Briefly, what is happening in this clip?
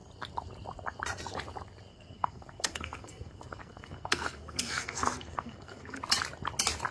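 Steel spatula knocking and scraping against a metal kadai while chicken curry is stirred.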